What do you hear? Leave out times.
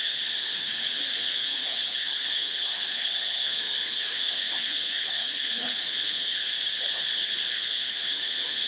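Steady high-pitched insect chorus, an even unbroken drone with no change in level.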